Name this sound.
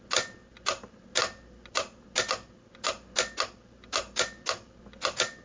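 clicks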